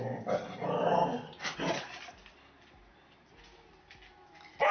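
A dog making low vocal sounds for the first couple of seconds, then giving one loud, short bark near the end.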